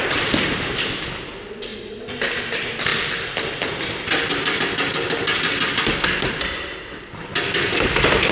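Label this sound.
airsoft gun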